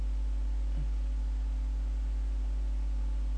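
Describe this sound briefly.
Steady, loud low electrical mains hum with its overtones, unchanging throughout.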